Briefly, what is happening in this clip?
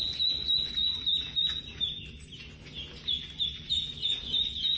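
A yellow duckling peeping.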